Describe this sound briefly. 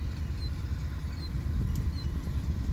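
Diesel locomotive of a freight train rolling past: a steady, heavy low rumble with occasional sharp clicks.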